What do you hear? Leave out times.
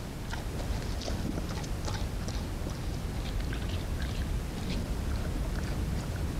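Brown bear eating close to the trail camera: faint, irregular crunching and chewing.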